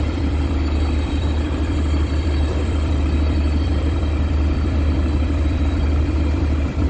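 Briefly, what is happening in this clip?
Scania P380 truck's diesel engine idling steadily with a deep, even rumble.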